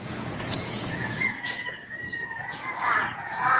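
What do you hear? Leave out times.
Roosters crowing faintly, several crows one after another.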